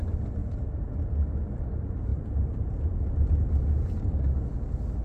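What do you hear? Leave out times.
Steady low rumble of a car on the move, heard from inside the cabin: road and engine noise at an even level.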